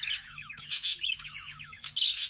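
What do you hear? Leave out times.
Budgerigars chattering: a dense, continuous stream of short chirps, warbles and squawks with no pauses.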